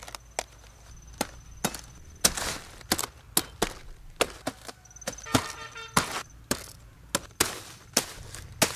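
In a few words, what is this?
chopping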